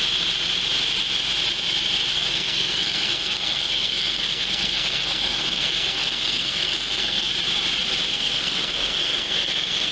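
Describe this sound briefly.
Dry coffee huller running while it strips the husk from dried coffee beans: a steady, unbroken grinding and rushing noise with a strong high hiss.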